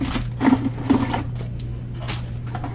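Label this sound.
card pack wrapper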